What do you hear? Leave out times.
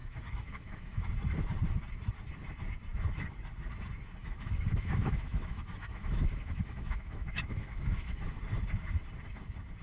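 Trek Remedy full-suspension mountain bike riding fast down a rough gravel and rock trail: a steady low rumble of tyres and rushing air.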